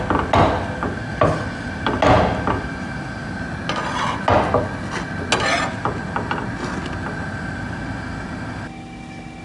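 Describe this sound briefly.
Metal spatula and glass pan lid clattering and scraping against a frying pan as a flatbread is turned over and covered.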